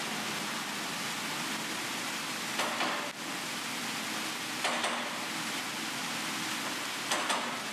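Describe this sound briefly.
Steady running of farm machinery, a telescopic loader and a tractor-powered feed mixer wagon.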